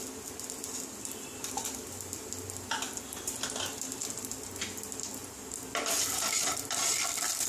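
Nigella seeds crackling and sizzling in a little hot mustard oil in a kadai, with scattered sharp pops. About five and a half seconds in, a wooden spatula starts stirring the seeds around the pan, and the sizzle gets much louder with scraping.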